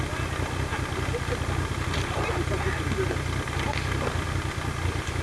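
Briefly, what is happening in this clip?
Snowmobile engine idling steadily.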